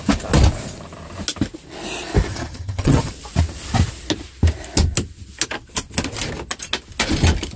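Irregular clicks, knocks and rustles of a handheld phone brushing and bumping against a hooded nylon jacket while walking, with a few low thumps.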